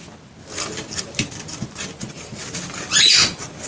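Light rustles and small taps of handmade craft flowers and leaves being handled and set into a pot, with one short, louder squeak-like rub about three seconds in.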